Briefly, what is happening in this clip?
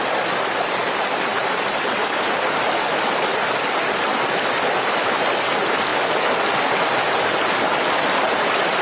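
Stream water rushing and splashing over rocks in close-up, a steady rushing noise.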